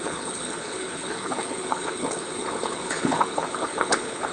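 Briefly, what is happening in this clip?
Water and vegetables boiling in a cast iron potjie pot.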